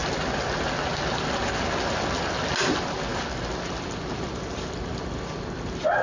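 Sweet-and-sour escabeche sauce around fried grouper sizzling and bubbling gently in a hot wok, a steady fine crackle. A single sharp click comes about two and a half seconds in, and near the end three short vocal sounds are the loudest thing heard.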